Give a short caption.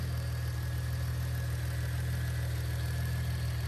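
Audi 2.8 V6 biturbo engine idling steadily on newly fitted Maxpeedingrods GT28/71 turbochargers, on its first run after the turbo swap.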